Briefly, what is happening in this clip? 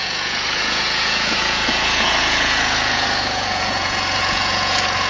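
Honda Vision scooter's small engine running steadily as the scooter rides along.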